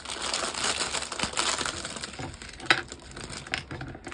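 Clear plastic bag crinkling as a small clock mechanism and its fixings are unwrapped, with a few light clicks of parts set down on a tray and a sharper knock near the end.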